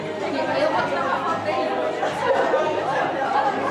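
Indistinct chatter of several voices in a large indoor room, with a brief knock right at the start.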